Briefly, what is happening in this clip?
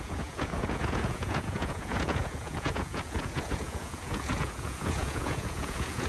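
Wind buffeting the microphone over the rush of a cruise boat's churning wake.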